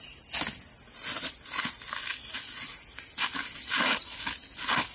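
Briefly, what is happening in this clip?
Insects droning in one steady high-pitched band, with scattered sharp snaps and rustles throughout.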